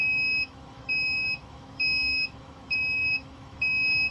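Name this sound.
alarm beeper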